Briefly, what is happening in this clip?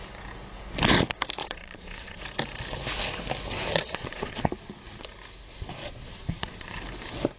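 Camera handling noise as the camera is picked up and repositioned.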